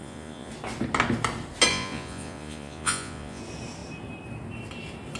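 Stainless steel hand grater knocking and clinking against a ceramic plate several times as it is set down, followed by faint scraping as a hard-boiled egg is grated.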